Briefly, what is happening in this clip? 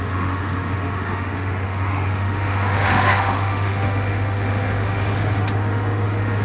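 Car driving, heard from inside the cabin: a steady drone of engine and road noise.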